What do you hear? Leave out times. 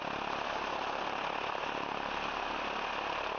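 Piston propeller warbird engines running loud and steady, as vintage military trainers and liaison planes taxi.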